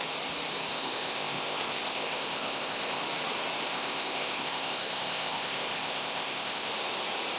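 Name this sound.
firework fountain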